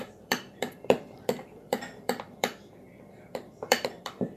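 Metal spoon clicking against the side of a white ceramic bowl as it stirs a glue and shaving-cream slime mixture quickly, about three clicks a second, with a short pause about three seconds in.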